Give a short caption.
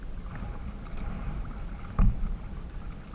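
Small waves lapping and splashing against the plastic hull of a Wilderness Systems Pungo 140 kayak under way, with a handful of sharp knocks on the hull.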